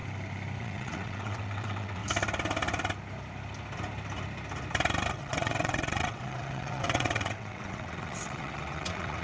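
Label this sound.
tractor engine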